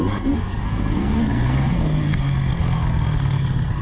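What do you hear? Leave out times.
Off-road motorcycle engines revving up and down, their pitch rising and falling over and over.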